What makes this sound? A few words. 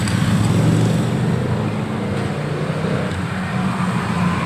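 engine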